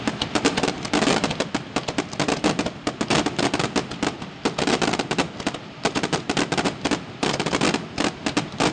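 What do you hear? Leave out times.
Fireworks going off in rapid succession: a dense, unbroken run of bangs and crackles.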